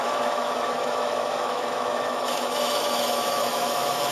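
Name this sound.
band saw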